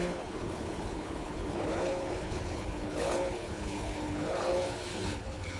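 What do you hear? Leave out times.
Austin-Healey 3000's straight-six engine at racing revs, heard from the cockpit.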